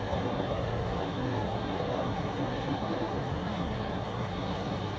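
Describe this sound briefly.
Rubber-tyred MP05 metro train running steadily through a tunnel, a continuous rumble and hiss of tyres and motors.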